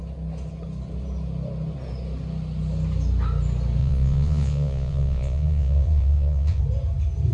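Low engine rumble of a motor vehicle, growing louder about halfway through.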